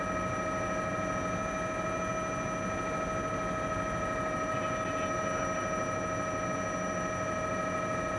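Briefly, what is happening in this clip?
Steady engine and rotor drone of a news helicopter, heard from inside the aircraft.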